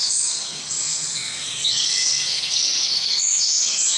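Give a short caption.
Dense, high-pitched chirping like a chorus of birds or insects over a faint hiss.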